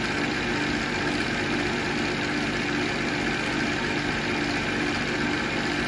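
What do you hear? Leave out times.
Home-movie film projector running: a steady motor and fan hum that does not change across the picture's cuts.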